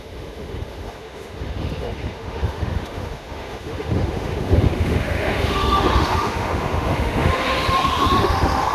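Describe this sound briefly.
Wind buffeting the microphone, with faint voices.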